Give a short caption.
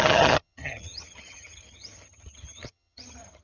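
Insects chirping in a rapid, even pulse over a steady hiss of field ambience.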